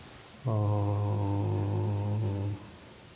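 A man's low, steady hum held for about two seconds, starting about half a second in, while he checks a column total.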